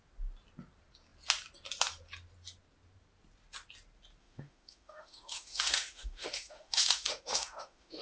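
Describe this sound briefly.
Close-up chewing of a mouthful of leaf-lettuce wrap with raw seafood sashimi.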